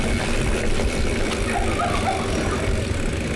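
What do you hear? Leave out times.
Bicycle being ridden along a dirt trail: a steady rumble of wind and tyres on the ground, with the bike rattling and a few light clicks.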